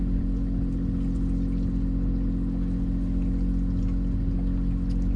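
A fishing boat's engine running steadily with a constant low hum, over a wash of water noise.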